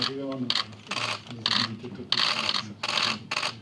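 Live sound of a room during a handshake: voices talking in the background, overlaid by a series of short, rasping noise bursts, about six in four seconds.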